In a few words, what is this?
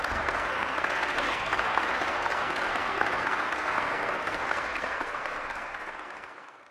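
audience applause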